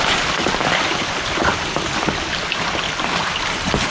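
Steady rain falling, with louder single drops striking close by about twice a second.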